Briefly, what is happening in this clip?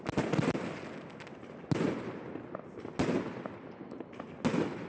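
Aerial fireworks bursting overhead.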